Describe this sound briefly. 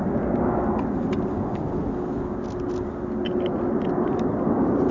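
Jet roar from the Blue Impulse's Kawasaki T-4 twin-turbofan jet trainers flying by.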